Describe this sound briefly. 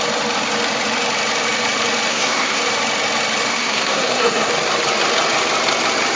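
2006 Nissan Altima 2.5S's 2.5-litre four-cylinder engine idling steadily with a knocking noise, which the owner places near the top rear of the engine on the timing-chain side and cannot yet explain.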